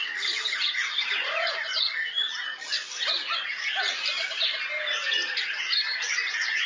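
Many caged white-rumped shamas (Borneo murai batu) singing at once, a dense overlapping chorus of whistles, chirps and rapid trills with no break.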